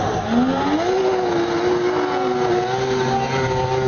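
Snowmobile two-stroke engine accelerating at full throttle while skimming across water: its pitch climbs in the first second, then holds steady and high.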